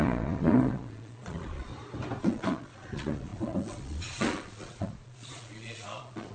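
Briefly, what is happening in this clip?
Muffled voices away from the microphone, with scattered short knocks and bumps over a low steady hum.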